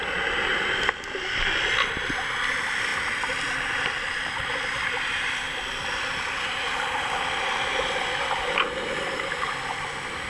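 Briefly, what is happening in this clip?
Muffled water sloshing and splashing around a camera held just under the surface while snorkeling.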